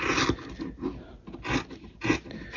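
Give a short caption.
Scissors snipping through fabric in a series of short, separate cuts, about five in all.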